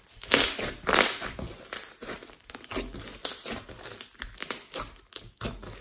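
Large glossy slime mixed with foam beads being pressed and stretched by hand, giving an irregular run of wet crackles and pops, loudest about half a second in.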